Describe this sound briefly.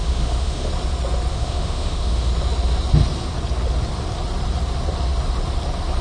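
Pressurized air blowing a foam cleaning plug through an emptied coax cable sheath, pushing out leftover fluid: a steady low rumble and hiss.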